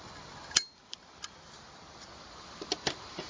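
Small metal clicks and clinks of a steel circlip being worked into a brake drum's wheel bearing bore with circlip pliers. The sharpest click comes just before half a second in, and a quick cluster near the end leaves a short metallic ring.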